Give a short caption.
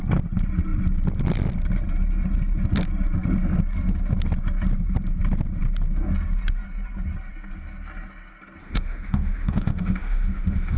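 Steady low rumble of a kick scooter rolling fast over a gravel trail, picked up by a camera mounted on the scooter, with small rattles and knocks from the rough surface.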